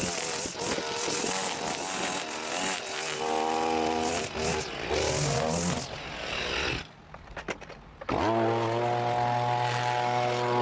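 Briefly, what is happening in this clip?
Petrol string trimmer running while cutting grass, its engine pitch rising and falling with the throttle.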